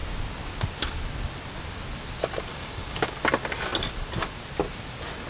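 Light metallic clinks and jingles of hand tools and parts being handled: a few scattered ones, then a quick cluster about three to four seconds in.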